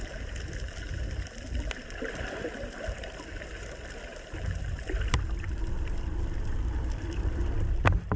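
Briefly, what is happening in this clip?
Muffled underwater water noise picked up by an action camera's microphone.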